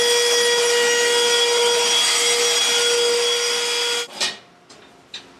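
Vacuum cleaner running with a steady high whine over a rushing hiss of air. It stops abruptly about three and a half seconds in.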